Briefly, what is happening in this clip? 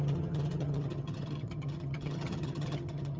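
Engine and road noise heard from inside a 2008 VDL Bova Futura FHD120-365 coach on the move: a steady drone with light rattles.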